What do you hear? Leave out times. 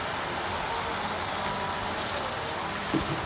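Coconut milk and spices frying in a hot frying pan, a steady sizzling hiss.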